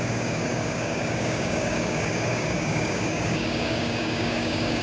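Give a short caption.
Steady, loud machinery noise of a ship's engine room.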